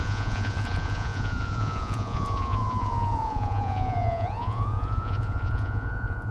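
Emergency vehicle siren wailing: its pitch rises, holds, falls slowly over several seconds, then rises again about four and a half seconds in, over a steady low rumble.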